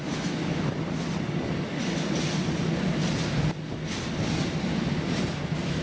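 Intermodal freight train wagons rolling past through the station without stopping: a steady, loud rumble of wheels with a repeated clickety-clack as the wheelsets pass over the track.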